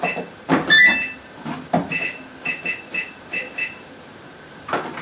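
Gorenje WaveActive washing machine's control panel beeping as its buttons are pressed in service test mode: about eight short, high beeps, the last five in quick succession, with a few soft clicks and knocks of handling.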